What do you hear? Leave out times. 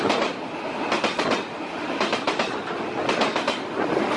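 Railway carriages rolling past at close range, their wheels clicking over the rail joints in a steady, repeating rhythm of paired knocks.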